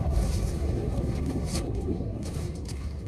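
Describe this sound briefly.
Fingers mixing flour bait dough in a stainless steel plate: irregular scrapes and rustles of dough and fingertips against the metal, with a few sharp clicks.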